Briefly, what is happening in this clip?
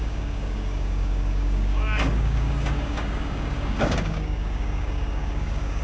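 Diesel truck engine idling steadily.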